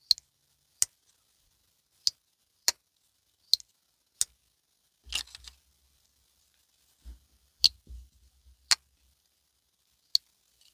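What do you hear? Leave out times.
Twosun TS197 slip joint pocketknife's blade opened and closed over and over, the backspring snapping it into the open and closed positions with a sharp click each time: about a dozen crisp clicks, mostly in pairs, showing great walk and talk.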